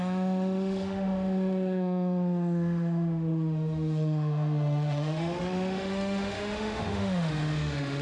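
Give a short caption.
Demolition derby car's engine run loud at high revs for long stretches, its pitch dipping and climbing back now and then as the car pushes against others, while its wheels spin in the dirt.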